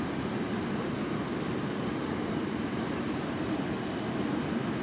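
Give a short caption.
Daejeon Metro Line 1 subway train running through a tunnel: a steady rumble of wheels on rail.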